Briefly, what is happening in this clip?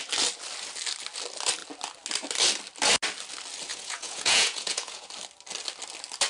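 Plastic parcel bag crinkling and rustling as it is handled and unwrapped, in irregular loud bursts.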